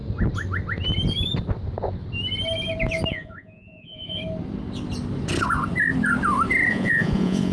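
White-rumped shama singing a run of quick whistled notes and chirps that rise and fall, in canary-like phrases the bird mimics. It goes quiet for a moment about halfway through, then gives more short chirps.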